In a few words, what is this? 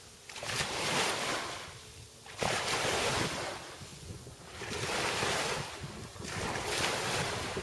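ocean waves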